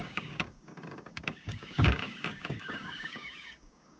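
Fishing reel being cranked while a hooked bass is reeled in: small clicks and a crackly winding, with a knock about two seconds in; the sound drops out abruptly near the end.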